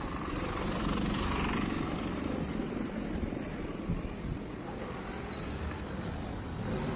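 Street traffic noise, with a vehicle passing close and swelling louder about a second in.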